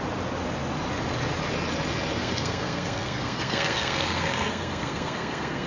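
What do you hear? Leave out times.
Steady city road traffic.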